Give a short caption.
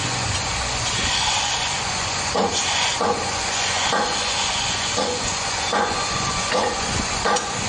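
Wood lathe running steadily while a hand chisel cuts a small hardwood spindle, the tool scraping on the spinning wood.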